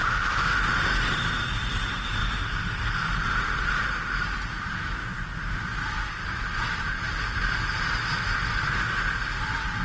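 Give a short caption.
Motorcycle on the move.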